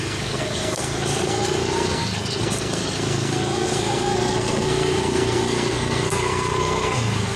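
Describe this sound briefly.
Scattered light taps and clicks of hands and utensils on a wooden chopping block.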